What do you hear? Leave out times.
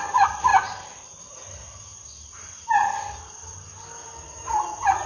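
Domestic turkeys calling in short bursts.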